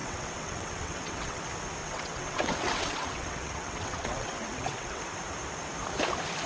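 Steady rush of flowing river water under a continuous high insect drone, with two brief louder noises, about two and a half seconds in and near the end.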